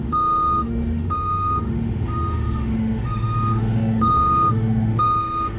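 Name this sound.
backup alarm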